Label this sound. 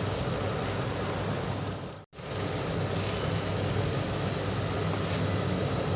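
background noise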